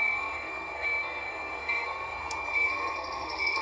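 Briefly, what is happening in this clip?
Sound system of a large-scale model Norfolk Southern GP-60 diesel locomotive.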